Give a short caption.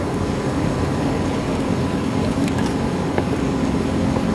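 Steady mechanical hum with a low constant tone, broken by a few light clicks.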